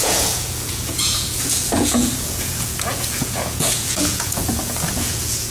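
Hushed recital-hall room tone with a steady low hum, broken by a few soft knocks and rustles from the performers settling in before playing.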